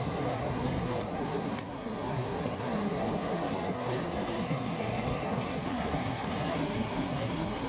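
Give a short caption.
A Montreal Metro MR-63 rubber-tyred subway car running through the tunnel at speed, heard from inside the car as a loud, steady rumble and rush of running noise.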